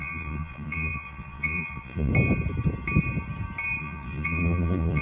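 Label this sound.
bell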